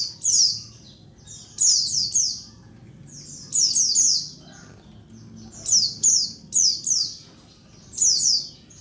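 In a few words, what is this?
white-eye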